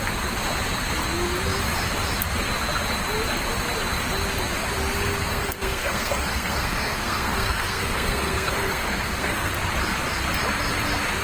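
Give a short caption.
Night-time chorus of crickets and other insects, a steady high trilling with repeated pulsed chirps over it. A few faint short low calls and a few isolated pops, the pops plausibly from the small wood campfire, come through now and then.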